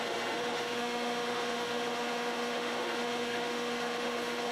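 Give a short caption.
Milling machine running steadily with a hum, its disc gear cutter taking a light finishing cut through the teeth of a spur gear repaired with silicon-bronze weld.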